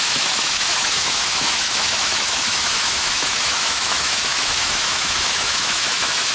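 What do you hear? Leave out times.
Water gushing under its own pressure out of the capped, holed top of a 340-foot borewell's standpipe, spraying up and falling back to splash on stony ground: a steady, even hiss.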